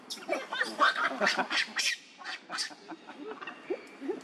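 Macaques calling, a quick run of short, noisy squawks and squeals.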